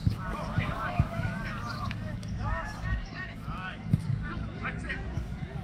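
Distant voices of players and spectators calling across a soccer field, with several short, sharp thumps scattered through.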